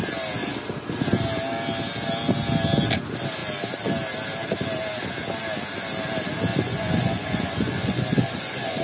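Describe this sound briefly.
Bench grinder running with a starter-motor armature's shaft and pinion end held against its spinning wheel.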